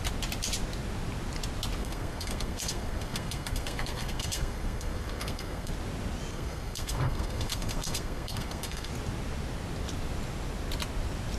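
Computer keyboard typing in irregular bursts of quick keystrokes, with short pauses between the bursts.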